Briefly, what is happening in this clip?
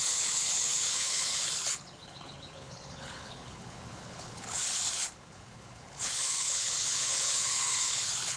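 Electric hand drill boring holes into the old wooden handle wedged in a sledgehammer head's eye, drilling out the wood to free it. Its motor whines loudly in three runs.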